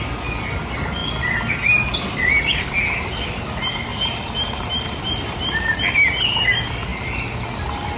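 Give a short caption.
Songbirds singing faintly: short warbling phrases and runs of one high note repeated quickly, over a steady low outdoor hum.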